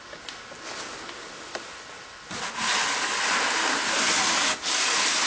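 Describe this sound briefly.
Cardboard box and loose papers rustling and scratching as a Siamese kitten rummages inside the box. A few faint clicks come first.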